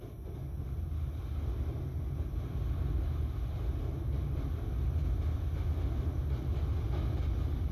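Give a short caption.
Keisei AE-series Skyliner electric train crossing a river railway bridge.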